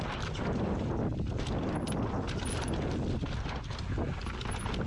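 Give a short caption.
Enduro mountain bike rattling and clattering down a rocky dirt trail: knobby tyres crunching over loose stones and roots, with a rapid run of sharp knocks from the bike over the bumps, under a steady rush of wind and tyre noise.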